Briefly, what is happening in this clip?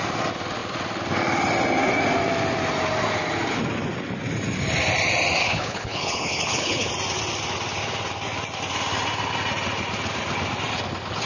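Single-cylinder diesel engine of a VST Shakti 130 DI power tiller running steadily under load while its rotary tines churn the soil.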